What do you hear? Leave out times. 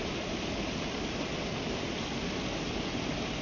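Garden fountain water falling and splashing steadily.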